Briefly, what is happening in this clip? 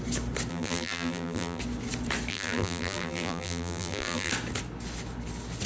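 Tarot deck being shuffled by hand.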